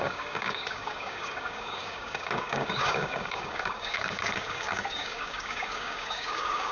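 Flank steak sizzling on the grate of a gas-fired high-temperature steak grill: irregular small crackles and pops of fat over a faint steady hiss.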